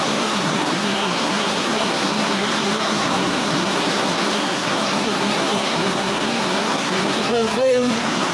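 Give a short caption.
Steady rushing of a small waterfall pouring into a rock pool, even and unbroken throughout.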